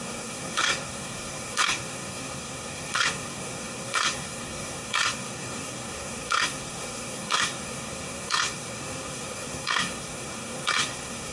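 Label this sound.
click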